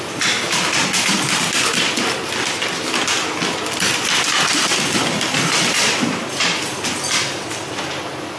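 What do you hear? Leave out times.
A puppy chewing and gnawing, probably on a toy.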